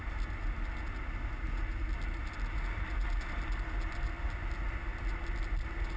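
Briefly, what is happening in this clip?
Wind rumbling and buffeting on a bicycle-mounted camera's microphone while riding at high speed, over a steady rush of road and traffic noise with a faint engine drone.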